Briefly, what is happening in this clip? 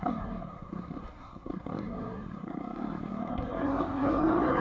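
Honda 250 dirt bike engine being ridden hard around a motocross track, revving up and down over and over with the throttle and gear changes. The pitch climbs and falls repeatedly.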